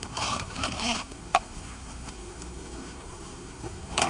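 Knife cutting mesh against a wooden hive box: a rasping scrape lasting under a second near the start, then a few sharp clicks.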